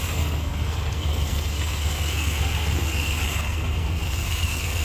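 A motor running steadily: a low hum with a faint high whine over it.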